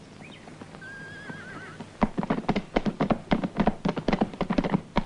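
Several horses' hooves striking dry dirt in a quick, uneven beat, starting about two seconds in. Before that there is only a faint, short warbling call.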